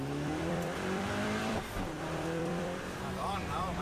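Dallara Stradale's turbocharged 2.3-litre four-cylinder heard from inside the cabin under hard acceleration: the revs climb, drop at an upshift about two seconds in, then climb again and level off.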